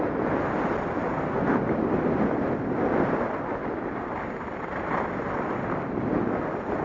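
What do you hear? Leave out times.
Wind rushing over a helmet camera's microphone and skis sliding on groomed snow during a downhill run: a steady rushing noise that rises and falls in level.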